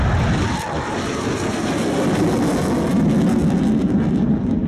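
Panavia Tornado's twin Turbo-Union RB199 turbofans at high power as the jet lifts off and climbs away: a loud, steady jet noise that eases slightly near the end.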